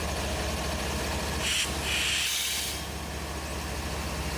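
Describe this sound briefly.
CSX freight train's GE diesel-electric locomotives, including the ET44AH, passing close by under power, a loud steady low engine drone over rolling wheel noise.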